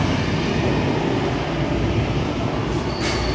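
Steady background hiss and low rumble, with a short sharp tick near the end.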